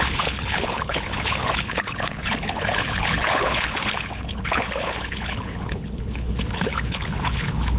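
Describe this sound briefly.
A snakehead fish splashing in a shallow pool of muddy water at the bottom of a pit.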